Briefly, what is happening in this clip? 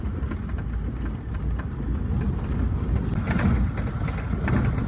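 A vehicle driving over a rough dirt road: steady engine and road rumble with frequent short knocks and rattles from the bumps.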